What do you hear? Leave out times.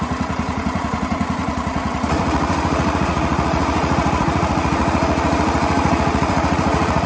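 Skid steer loader's engine running steadily.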